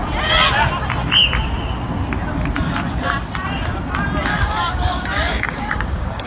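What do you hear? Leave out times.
Distant voices calling and shouting across a rugby pitch during play.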